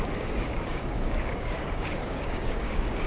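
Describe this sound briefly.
City street ambience.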